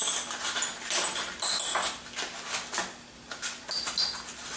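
Light, irregular metallic clinks and rattles of small steel parts and tools being handled, some ringing briefly, over a faint steady hum.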